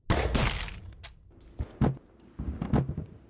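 A sudden loud gunshot about half a second in with a long decaying tail, followed by several smaller sharp cracks and knocks.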